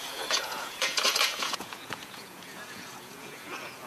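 A quick cluster of sharp knocks about a second in, with a fainter click just before it, then only low outdoor background.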